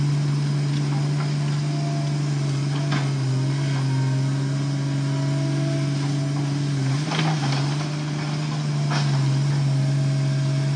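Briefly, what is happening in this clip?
Hitachi Zaxis hydraulic excavator's diesel engine running steadily.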